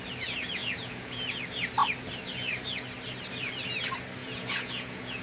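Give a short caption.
Young chickens in a pen cheeping: a rapid, continuous run of short, high chirps, many calling at once, over a steady low hum.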